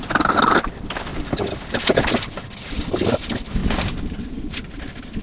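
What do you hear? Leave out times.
Footsteps and irregular knocks on a wooden parquet floor, with rustling, as a person walks about and handles things.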